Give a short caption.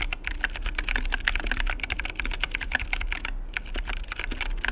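Typing on a custom 60% mechanical keyboard with 65 g Zealio tactile switches, DSA keycaps, an aluminium mounting plate and an acrylic case.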